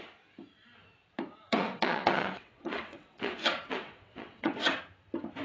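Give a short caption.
A wood chisel chopping and paring out a notch in the edge of a laminated plywood door for a sliding-door wheel. It makes an irregular run of short, sharp cracks and scrapes as the blade splits the wood, with a few longer scraping strokes.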